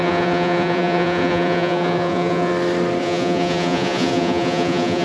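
Outboard motor on an inflatable dinghy running steadily at speed, a constant engine drone. A rushing hiss of water and air past the boat grows louder in the second half.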